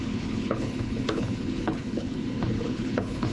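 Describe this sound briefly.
Wooden spatula stirring hot roasted butternut squash and carrot cubes in a Ninja air fryer's basket.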